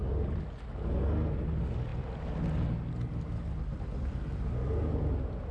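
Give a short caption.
Sea-Doo GTI 130 jet ski's three-cylinder four-stroke 4-TEC engine pulling away.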